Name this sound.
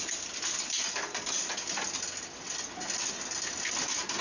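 bicycle freewheel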